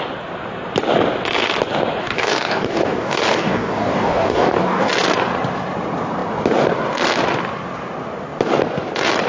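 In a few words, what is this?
fireworks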